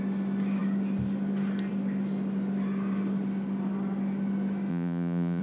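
A steady low hum, one even tone held without change, with faint soft sniffing as a wax melt is held to the nose and smelled.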